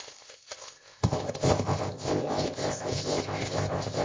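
A large blob of homemade slime, still sticky, being kneaded, stretched and pressed against a table by hand. It starts about a second in and goes on as a dense, irregular run of squelching and crackling.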